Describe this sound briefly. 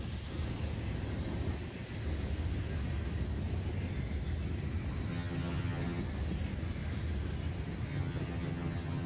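Freight cars of a passing manifest train (boxcars, gondolas and covered hoppers) rolling by, a loud, steady rumble with the wheels clattering over the rails.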